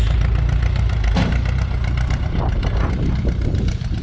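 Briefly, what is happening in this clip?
Ford Seree tractor's diesel engine running loud through its exhaust as the tractor works the dirt with a rear disc implement.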